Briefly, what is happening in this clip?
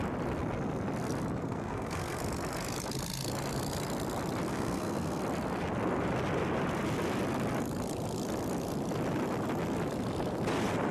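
Motorcycle riding at road speed: steady engine and wind noise rushing over the bike-mounted microphone.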